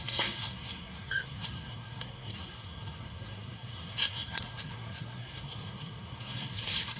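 Dry leaves rustling and crackling in short bursts as a baby monkey walks over leaf litter and presses on a dead leaf, with a sharp click a little under four and a half seconds in and another near the end. A steady low rumble runs underneath.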